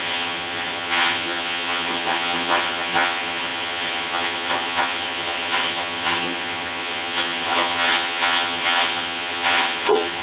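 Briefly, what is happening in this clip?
Bootmaker's hand tools working leather: sparse light taps and knocks over a steady hiss, with a few sharper strikes.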